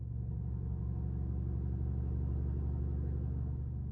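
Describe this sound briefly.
Semi truck's diesel engine running at highway speed: a steady low drone with road noise.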